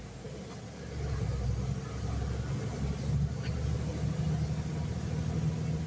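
Truck's diesel engine pulling in a low, heavy gear, heard from inside the cab. It dips briefly at the start, then builds again from about half a second in.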